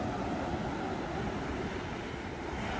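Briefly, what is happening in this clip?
Ocean surf breaking and washing up a sandy beach, a steady rush of water.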